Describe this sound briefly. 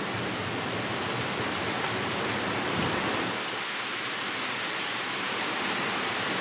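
Heavy thunderstorm downpour: a steady, loud rush of rain with scattered faint ticks of drops.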